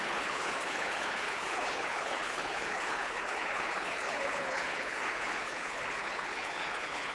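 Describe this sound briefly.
Audience applauding steadily, with a few faint voices among the clapping.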